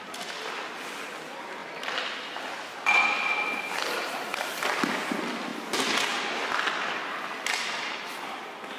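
Hockey goalie's skate blades scraping the ice in several hissing strokes a second or two apart as he pushes and slides in the butterfly across the crease, with a thud from his leg pads dropping onto the ice.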